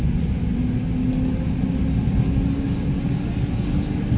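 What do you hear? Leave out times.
ЭТ2М electric multiple unit heard from inside the passenger carriage, gathering speed: a steady rumble of wheels on rails with a whine from the traction drive rising slowly in pitch.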